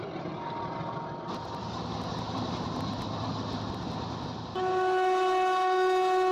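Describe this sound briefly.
Train running with a steady rumble.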